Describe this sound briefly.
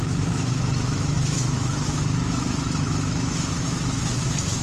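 Steady low drone of a motor vehicle engine running, holding an even pitch throughout.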